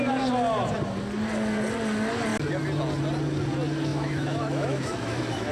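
Engine of a stripped-down combine-harvester racer running as it drives over a dirt track. It holds steady pitches that jump up or down in a few sudden steps. Voices can be heard in the background.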